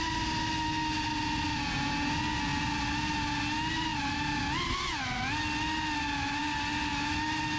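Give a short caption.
GEPRC CineLog35 cinewhoop's brushless motors and ducted propellers whining steadily in flight.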